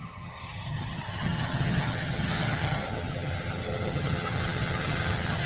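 Multirotor agricultural spray drone's propellers humming steadily as it flies toward the listener, growing louder over the first couple of seconds and then holding level.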